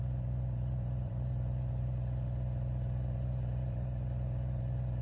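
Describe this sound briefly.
A vehicle engine idling steadily with an even, low hum.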